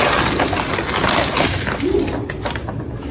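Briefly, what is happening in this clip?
Raw shell-on shrimp sliding out of a plastic bag into a plastic colander, with the bag crinkling.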